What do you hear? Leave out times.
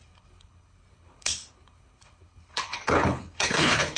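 Hammer striking a steel rivet-setting tool to peen a copper rivet over its burr: sharp metallic clinks, mostly in quick pairs or threes, each with a short ringing note.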